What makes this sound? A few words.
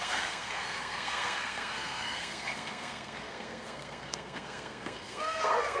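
RC car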